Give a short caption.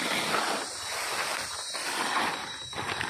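Dry fallen leaves rustling and crunching in a run of uneven scrapes as a blade digs through the leaf litter and the forager shifts about.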